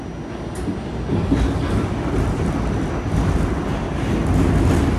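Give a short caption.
R46 subway car running between stations: a steady rumble with wheels clacking over rail joints, a few brief wheel squeals and a thin high whine.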